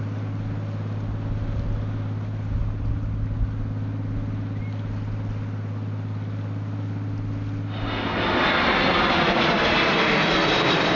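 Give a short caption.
A steady low engine hum.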